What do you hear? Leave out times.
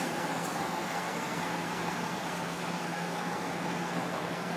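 Fire engine's diesel engine idling steadily: an even, unbroken hum with a hiss over it.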